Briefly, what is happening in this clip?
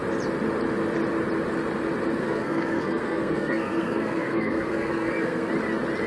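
Steady drone of a distant river tug's diesel engine carried across the water.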